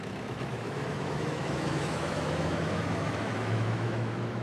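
Road traffic: a motor vehicle passing close, its engine and tyre noise swelling to a peak about halfway through and then fading.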